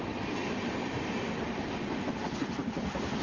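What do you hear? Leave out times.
Rajdhani Express passing at speed behind a WAP-7 electric locomotive.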